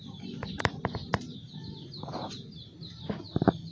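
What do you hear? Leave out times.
Outdoor ambience of small birds chirping steadily.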